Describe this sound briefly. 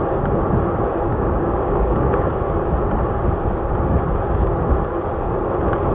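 Raleigh Redux bicycle rolling steadily along an asphalt path: a constant tyre hum on the pavement, with wind rumbling on the microphone.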